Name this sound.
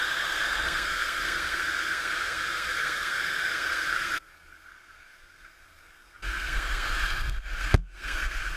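whitewater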